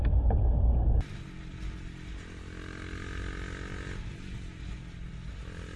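Loud road and engine noise from a car dashcam, cut off about half a second in, then a quieter motorcycle engine running at a steady speed while riding.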